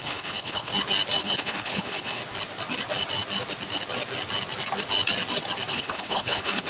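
Stylus pen rubbing and scratching across a graphics tablet's drawing surface, with scattered light clicks over a faint steady hiss.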